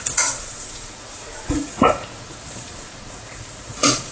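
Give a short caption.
Paruppu vadai deep-frying in hot oil in an aluminium kadai, a faint steady sizzle, broken by a few sharp metal clicks and taps as a perforated steel ladle scrapes the pan and lifts the vadais out.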